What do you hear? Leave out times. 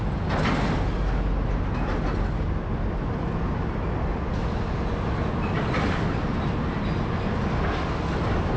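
Steady road traffic noise, the low rumble of vehicles on a city street, with a few brief louder moments.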